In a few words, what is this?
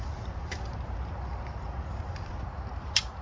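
clicks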